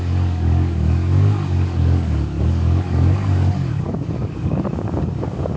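Small motorcycle engine revving hard in pulses as it rides along a loose sandy track, its note wavering up and down. About two-thirds of the way through the engine note eases off and a run of knocks and rattles from the bike jolting over the rough ground takes over.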